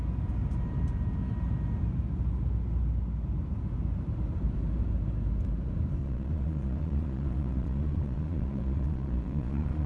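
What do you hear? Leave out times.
Jet airliner cabin noise on approach to landing with the flaps extended: a loud, steady low rumble of engines and rushing air heard from inside the cabin, with a faint steady whine above it.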